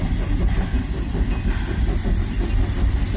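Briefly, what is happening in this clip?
Small saddle-tank steam locomotive pulling a passenger coach slowly past, with steam hissing and the wheels clacking over the rails, growing steadily louder as it draws near.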